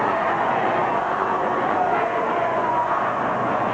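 Arena crowd noise: a steady din of many voices, with a few scattered shouts a couple of seconds in.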